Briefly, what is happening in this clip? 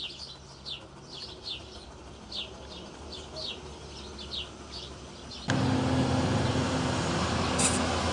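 Small birds chirping over and over in short, falling chirps.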